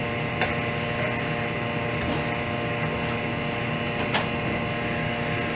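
Steady hum of a lamination vacuum pump running, drawing the air out of the PVA bag around a prosthetic socket. Two brief clicks sound over it, one near the start and one about two thirds of the way through.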